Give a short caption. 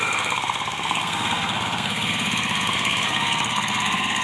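Quick TL800 hand tractor's Yanmar TF single-cylinder diesel engine running steadily under load as it drags its iron cage wheels through paddy mud.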